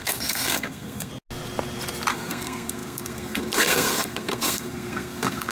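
Cordless drill-driver backing out a door-panel screw: a faint steady motor hum through the middle, with sharp clicks and a brief rattle as the screw and tool are handled.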